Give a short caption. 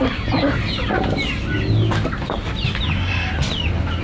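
Chickens clucking continuously, many short calls overlapping.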